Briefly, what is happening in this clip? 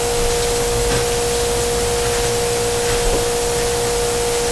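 A steady pure tone held without wavering.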